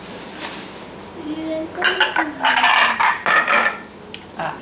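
Kitchen utensils clattering on a counter: a quick run of sharp clinks and knocks about two seconds in, lasting under two seconds.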